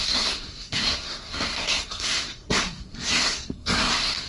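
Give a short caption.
Chips crunching and crackling under Converse sneakers as they are stepped on and ground, a dense run of sharp crackles in quick, irregular succession.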